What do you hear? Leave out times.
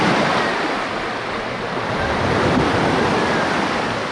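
Small sea waves washing up a sandy beach.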